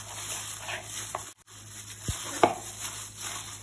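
A hand in a thin plastic glove mixes raw chicken pieces in a wet marinade in a plastic bowl, making squishing and glove crinkling. There is a brief break about one and a half seconds in.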